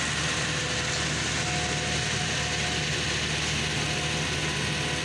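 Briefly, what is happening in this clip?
Diesel generator sets in a passenger train's power van running steadily: a constant low engine drone.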